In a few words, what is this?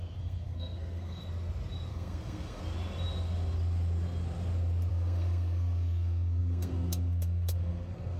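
rumble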